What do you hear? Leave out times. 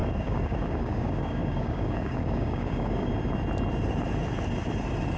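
Diesel engine of Union Pacific 4350, an EMD SD70M road locomotive, running with a steady low rumble as it rolls slowly past at the head of a train, with a thin steady high whine over it.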